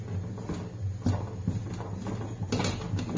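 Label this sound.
pot lid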